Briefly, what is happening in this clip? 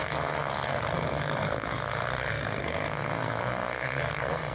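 Engines of several racing quad bikes (ATVs) revving hard, their pitch rising and falling as the riders work the throttle.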